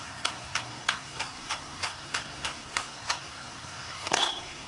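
Crisp deep-fried garadu (yam) cubes clicking and rattling as they are shaken, about three light clicks a second with a bigger clatter near the end, over a faint hiss of frying oil. The dry, hollow rattle is the sign that the pieces have fried through and gone crisp, with their moisture cooked out.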